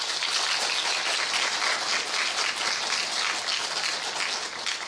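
Audience applauding, the clapping breaking out suddenly and fading away near the end.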